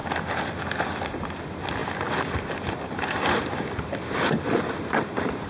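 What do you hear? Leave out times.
Sailcloth of a small boat's jib rustling and crinkling as it is stuffed by hand into a sail bag.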